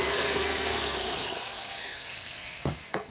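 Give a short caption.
Corded electric drill with a 3/8-inch bit boring through the side of a tin can.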